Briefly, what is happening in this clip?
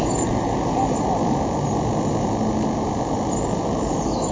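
Outdoor ambience.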